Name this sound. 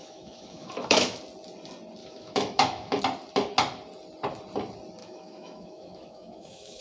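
frying butter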